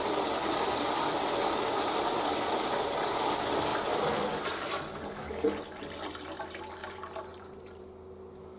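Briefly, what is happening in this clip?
Western-style toilet flushing.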